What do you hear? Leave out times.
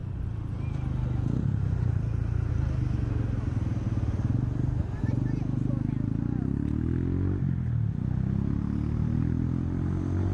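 Small sightseeing boat's engine running steadily.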